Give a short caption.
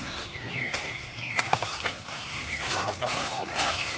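Outdoor ambience around a macaque troop: many short, high chirps and squeaks repeat throughout, with a few rising calls and rustling among them.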